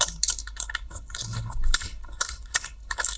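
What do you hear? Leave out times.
Many small, sharp clicks and ticks of plastic headphone parts and tiny screws being handled as the earcup hinge is unscrewed and taken apart.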